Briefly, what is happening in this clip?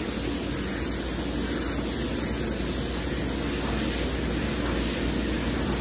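Compressed-air blow gun hissing steadily, blowing sawdust out of the routed grooves of a wood sheet.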